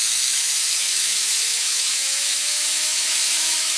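Compressed air from an air-compressor blow gun blasting onto a handheld fidget spinner: a loud, steady hiss, with the spinner's whine rising steadily in pitch as it spins up.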